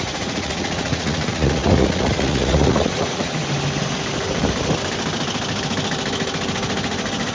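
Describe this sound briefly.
Automatic flatbed rug-beating machine running, its beater rollers and drive giving a steady mechanical hum with a clattering noise.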